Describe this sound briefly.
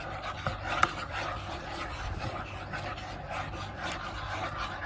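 Metal spoon stirring hot milk in a ceramic mug, scraping and tapping against the bottom and sides in a steady run of small strokes.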